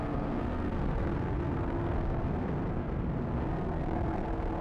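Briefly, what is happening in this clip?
Kawasaki KLX250S supermoto's single-cylinder engine running at a steady cruise under heavy wind rush on a helmet-mounted camera, the engine note shifting pitch slightly now and then.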